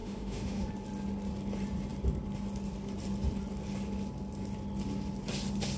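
Soft rustling and crinkling as stock cubes are unwrapped and crumbled over raw chicken, with a louder crinkle about five and a half seconds in. A steady low hum runs underneath.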